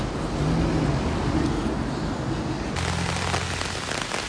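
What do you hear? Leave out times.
Heavy downpour on pavement.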